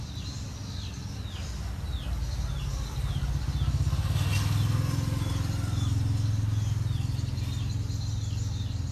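Low engine rumble from a vehicle such as a motorcycle, swelling through the middle and easing off again, with a bird giving short falling chirps about twice a second.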